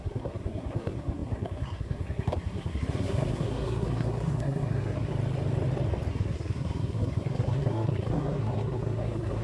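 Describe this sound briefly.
Motorbike engine running steadily on the move, with road noise.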